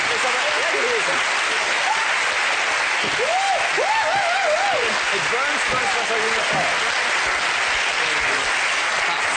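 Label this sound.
audience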